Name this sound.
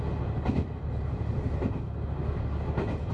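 diesel train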